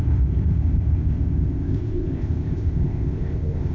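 Shinano Railway 115 series electric train pulling away from a station, heard from inside the car: the traction motors' whine rises steadily in pitch over the low rumble of the running gear.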